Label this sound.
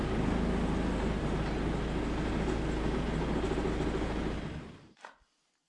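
hand tool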